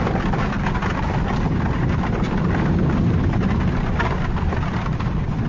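Horse-drawn carriage moving over the road, heard from inside: a steady low rumble of the wheels with irregular rattles and clicks.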